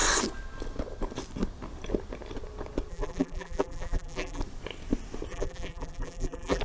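Close-up eating sounds: biting into and chewing a soft matcha dessert, a run of small, irregular, moist mouth clicks with a louder rustling burst about half a second in.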